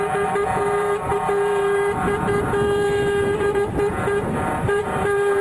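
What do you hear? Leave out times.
Truck air horns sounding almost without pause on one steady pitch, broken briefly a few times, as a convoy of trucks drives past.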